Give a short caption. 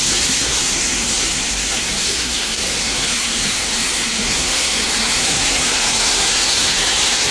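Steady rushing running noise of the Nilgiri Mountain Railway toy train, heard from aboard.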